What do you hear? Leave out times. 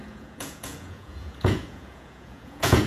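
A few scattered knocks and scuffs.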